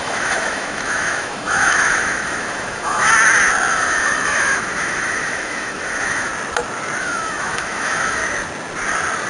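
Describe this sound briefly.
Crows cawing over and over.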